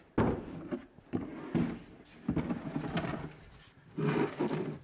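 Wooden cabinet knocking and bumping as it is carried and set upright on a workbench. There is a sharp knock about half a second in, a few more knocks, then scuffing as it is shifted into place.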